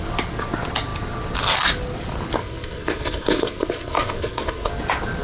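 A trading-card pack wrapper being torn open by hand. There is a short crinkling rip about one and a half seconds in, then a series of sharp crinkles and clicks as the wrapper is pulled apart.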